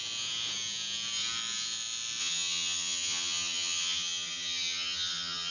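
Small handheld electric trimmer running with a steady buzz.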